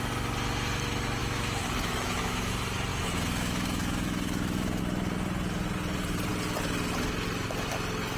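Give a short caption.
Small engine of a Landhero QH12 mini excavator running under hydraulic load as the boom and bucket are worked.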